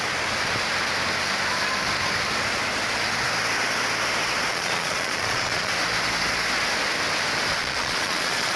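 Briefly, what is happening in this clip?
Fast mountain river rushing over rocks in whitewater rapids: a steady, even rush of water.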